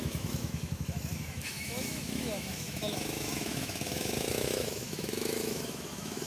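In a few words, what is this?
motorcycle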